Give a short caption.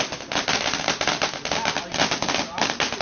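Ground firework fountain crackling.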